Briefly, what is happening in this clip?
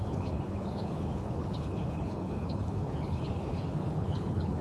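Outdoor pond ambience: a steady low rumble with faint, scattered bird chirps.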